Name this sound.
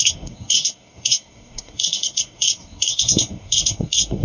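fox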